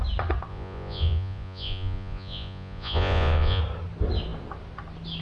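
Small metal parts being handled on a workbench: several sharp clicks and a louder rustle about three seconds in. Behind it a bird chirps over and over in short falling notes.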